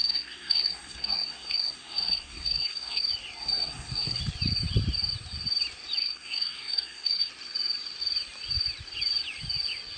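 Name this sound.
insect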